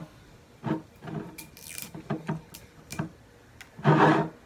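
Scattered small clicks and rubbing from hands working the plastic seal off a liqueur bottle's cap, with a short voice sound about four seconds in.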